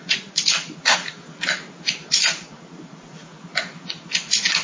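Ratchet wrench clicking in short, irregular runs of sharp clicks as the rocker-cover bolts are tightened, with a pause of about a second midway.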